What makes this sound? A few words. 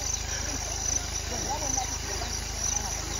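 cricket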